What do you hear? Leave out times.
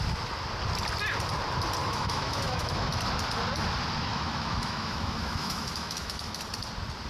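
Wind rumbling on the phone microphone over the wash of a river, with scattered light clicks.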